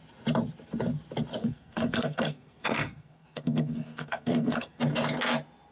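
Hand screwdriver backing a screw out of a computer case: a run of short creaking scrapes, about two a second, as the screw turns in its hole. One louder scrape comes about two and a half seconds in, and the turning stops near the end.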